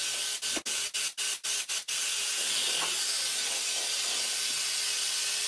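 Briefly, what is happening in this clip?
A high-velocity pet dryer blowing air through its hose: a steady rush of air over a constant motor whine.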